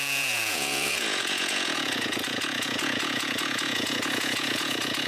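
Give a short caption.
Stihl 088 Magnum 120cc two-stroke chainsaw running at high revs and cutting into a big log.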